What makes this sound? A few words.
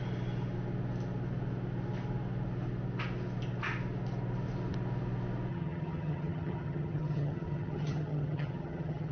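microwave oven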